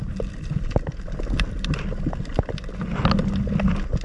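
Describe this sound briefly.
Underwater sound through a diving camera's housing: a steady gurgling, sloshing wash of water as the diver moves.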